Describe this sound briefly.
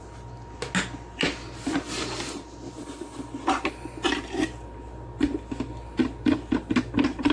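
Shark Rotator upright vacuum cleaner running steadily on plush carpet.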